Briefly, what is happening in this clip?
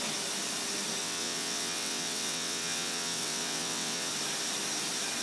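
CNC machining centre milling a curved metal surface through a Nikken Pibomulti speed-increaser head.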